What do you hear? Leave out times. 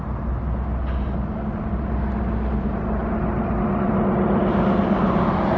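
A motor vehicle's engine running nearby.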